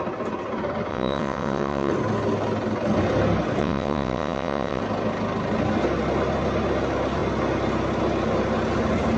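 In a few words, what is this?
forklift engine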